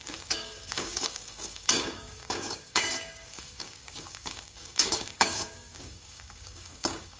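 Perforated metal ladle stirring and scraping in a metal kadhai as chopped vegetables and spice powder fry in oil. Irregular sharp metallic clinks and scrapes sound over a faint sizzle.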